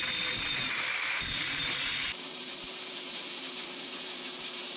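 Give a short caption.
Workshop tool noise while metal parts are fitted.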